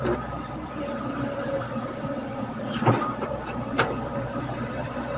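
Caterpillar hydraulic excavator's diesel engine running steadily under load, with a faint hydraulic whine, as the machine swings back from the truck and lowers its arm into the pit. Two sharp metal clanks come about three and four seconds in.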